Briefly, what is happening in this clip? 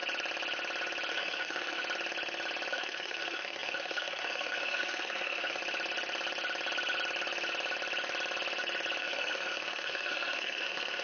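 PM Research Solar Engine No. 3 flame-gulper (vacuum) engine running steadily, drawing its methylated-spirits burner flame into the cylinder.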